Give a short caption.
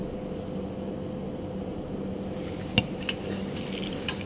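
A steady hum.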